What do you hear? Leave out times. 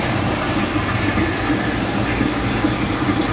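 Saltwater reef aquarium's circulation running: a steady rush of moving water with a low pump hum underneath.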